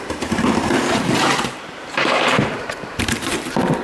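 Cardboard delivery box being handled and its flaps pulled open: irregular scraping and rustling of cardboard, with a sharp knock about a second in and a couple of clicks near the end.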